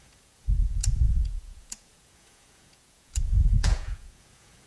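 Pump oil can and steel chuck jaws being handled on a workbench: a few sharp metallic clicks, the strongest near the end as the oil can is set down. Over them come dull, low thumps about a second long, about two and a half seconds apart.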